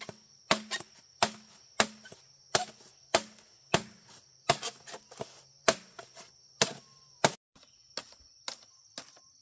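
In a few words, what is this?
wood chopping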